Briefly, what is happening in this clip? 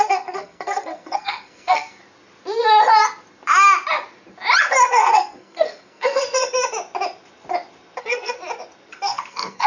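A baby of about nine months laughing in repeated bouts of belly laughs with short breaths between.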